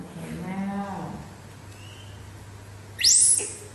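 A baby macaque's brief, very loud shrill squeal, rising steeply in pitch, about three seconds in. Before it, in the first second and a half, comes a drawn-out, lower-pitched vocal sound.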